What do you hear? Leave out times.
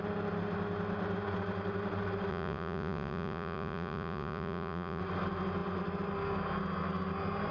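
DJI Phantom quadcopter's electric motors and propellers humming steadily in hover, heard close up from the camera it carries.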